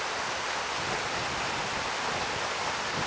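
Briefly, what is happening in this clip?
Stream water rushing and splashing over rocks in a small cascade, a steady, even rush.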